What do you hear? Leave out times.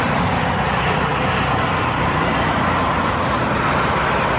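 Boeing 787-9 airliner's jet engines at climb power after takeoff, heard from the ground as a steady, even noise.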